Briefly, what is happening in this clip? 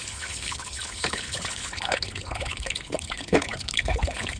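Water trickling and pouring steadily, with a few light knocks.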